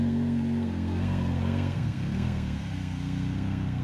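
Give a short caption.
Side-by-side UTV engine revving up and down as the machine spins donuts through deep mud, its pitch rising and falling over and over, with tyre and mud-spray noise on top.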